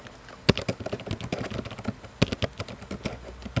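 Typing on a computer keyboard: a quick, irregular run of key clicks, with a few sharper, louder strokes among them.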